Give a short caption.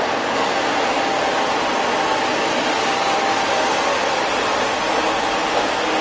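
LL-306 (X500) robot vacuum cleaner running: a steady whir from its suction fan and brushes.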